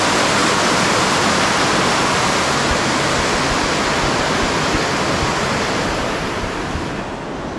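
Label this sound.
water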